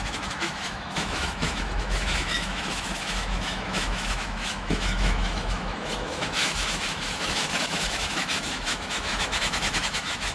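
A paper wipe rubbed back and forth over a metal motorcycle exhaust heat shield, degreasing it with brake cleaner. The scratchy wiping runs on steadily and gets busier in the last few seconds.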